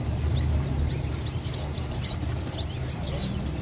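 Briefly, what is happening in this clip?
Many caged birds chirping: a busy run of short, quick, sliding chirps, over a steady low hum.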